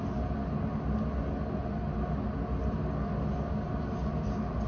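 Steady low mechanical hum in a small room, with a few faint snips of dissecting scissors cutting through tissue near the end.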